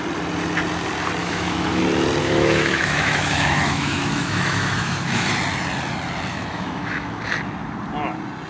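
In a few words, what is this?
drone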